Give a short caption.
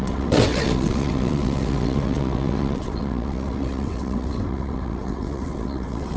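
Automatic car wash heard from inside the car cabin: water spray hitting the windscreen and bodywork as a steady hiss, with a few sharp knocks.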